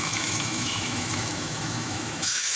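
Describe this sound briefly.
Hot desi ghee tarka with fried onions and red chillies poured from a small steel pan onto cooked dal, sizzling.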